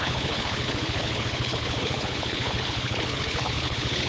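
Motor scooter engine idling steadily, a low even hum.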